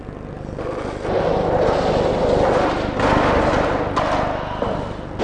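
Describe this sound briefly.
Skateboard wheels rolling over hard pavement.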